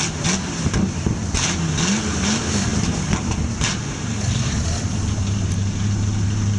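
Early-1960s Chevrolet pickup's engine revved up and down again and again, with several sharp exhaust pops, then settling to a steady idle about halfway through.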